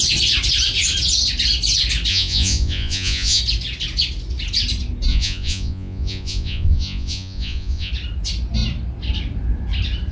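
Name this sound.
songbird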